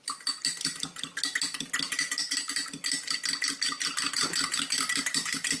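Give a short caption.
A metal utensil clinking and scraping rapidly against the inside of a small glass cup, mixing a thick egg paste, with the glass ringing.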